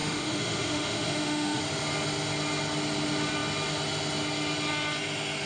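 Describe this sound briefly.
CNC router spindle running at steady speed while a V-bit carves into a wooden board. It gives an even whine made of several held tones over a constant cutting hiss.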